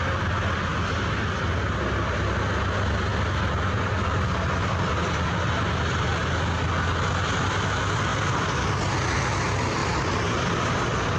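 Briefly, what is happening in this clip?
Boeing 767-300 freighter's twin General Electric CF6-80C2 turbofans at high thrust on the takeoff roll: a loud, steady jet roar and rumble.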